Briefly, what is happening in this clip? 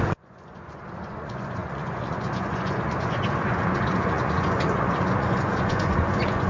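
Outdoor ambience: a steady background hum with scattered short bird calls.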